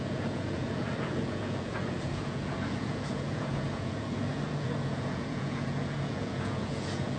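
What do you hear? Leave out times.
Whirlpool WFO3P33DLXUK dishwasher running its 65 °C wash: a steady low hum from the wash pump over an even rushing noise of circulating water, with a few faint knocks.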